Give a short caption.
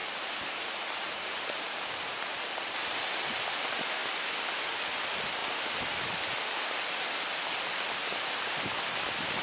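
Heavy rain pouring down in a steady, loud hiss.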